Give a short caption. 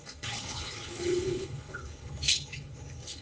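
A short, soft pour of water, with a couple of light knocks after it.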